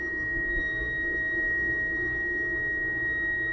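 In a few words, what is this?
UPS alarm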